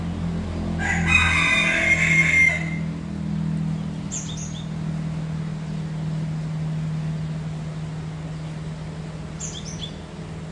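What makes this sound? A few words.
rooster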